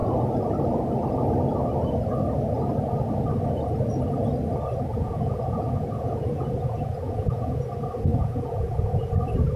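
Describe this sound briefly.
Steady, muffled rush of a fast river running over rocks and rapids.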